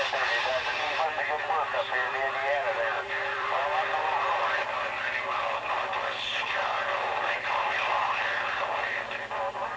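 A distant CB station's voice coming in strongly over a CB radio receiver's speaker, too distorted for the words to be made out, over a steady low hum. The operator takes the station to be running a little kicker, a linear amplifier.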